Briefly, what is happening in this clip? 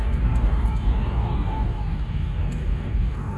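Steady low rumble of vehicle noise, with a faint thin whine that comes and goes.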